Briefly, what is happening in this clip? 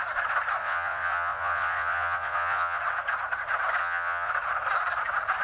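A dense, unbroken chorus of many male wood frogs giving their mating calls in breeding season.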